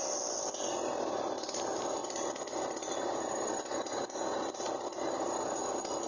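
Chainsaw running under load, cutting into a felled tree trunk, a steady loud noise with no letup.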